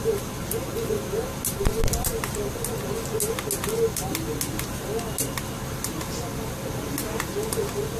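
Scattered light clicks, with two sharp, loud pops close together about two seconds in.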